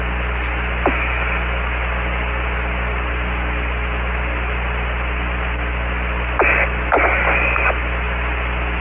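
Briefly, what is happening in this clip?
Open Apollo 15 air-to-ground radio loop with nobody talking: a steady band-limited radio hiss over a low hum.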